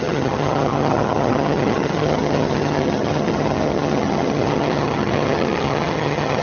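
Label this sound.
freight train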